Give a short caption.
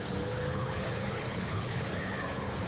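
Engines of several demolition-derby cars running and revving at once, a loud continuous mix whose pitch rises and falls as the cars shove against each other.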